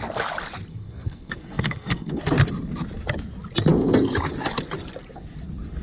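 Fishing gear and camera being handled in a small boat: scattered clicks, knocks and rustling, the sharpest click about three and a half seconds in, over a low wind rumble on the microphone.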